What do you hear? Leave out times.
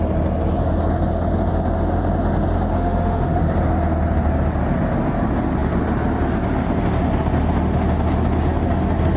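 Wheat thresher running steadily at work: a loud, continuous machine drone with a steady low hum and a dense rushing noise above it.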